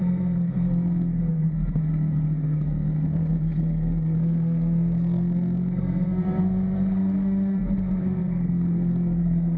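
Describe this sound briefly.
Fiat Punto rally car's engine heard from inside the cockpit, accelerating hard off the stage start.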